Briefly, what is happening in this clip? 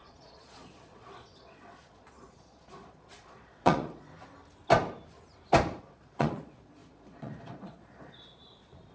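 Sharp knocks and clunks from handling at the back of a pickup truck loaded with a round straw bale.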